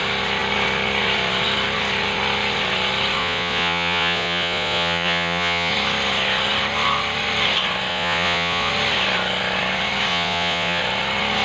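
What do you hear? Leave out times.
Backpack brush cutter's engine running at cutting speed while the cutting head slashes through weeds and wet grass, its pitch wavering with the load.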